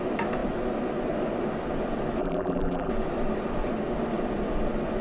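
Grease fire burning in the firepot of a Recteq RT-B380 Bullseye pellet grill: a steady rushing noise from the flames. Two light clicks come right at the start.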